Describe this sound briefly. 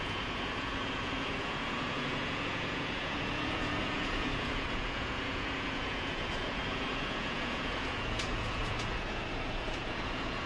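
Cummins ISMe-335E-30 inline-six diesel engine of a Transbus Trident III bus running as the bus drives along, its note shifting with road speed, heard from inside the bus.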